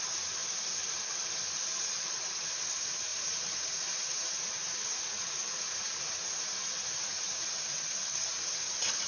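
Chicken and tomatoes in water simmering in an aluminium pot on a gas flame, a steady sizzling hiss. One light tap about eight and a half seconds in.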